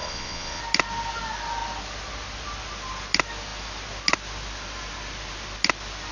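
Computer mouse button clicking five times, each a single sharp click: two about a second apart, two more about a second apart some three seconds later, and a last one near the end.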